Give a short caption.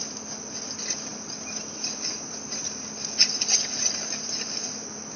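Steady, high-pitched chorus of insects buzzing without a break.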